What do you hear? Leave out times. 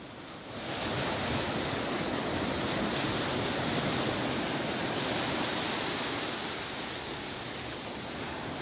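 Surf on a sandy beach: small waves breaking and foam washing up and back over the sand, a steady rush that swells and eases several times.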